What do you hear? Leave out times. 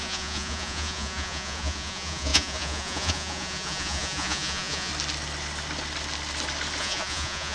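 Ditch Witch MX502 mini excavator's diesel engine running steadily as the machine travels on its rubber tracks and works its boom. The engine note steps up slightly a couple of times, and a few sharp knocks sound now and then.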